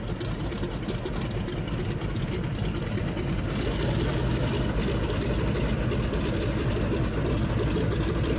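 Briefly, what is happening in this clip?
P-47 Thunderbolt's big radial engine running at low taxi power, a steady propeller drone.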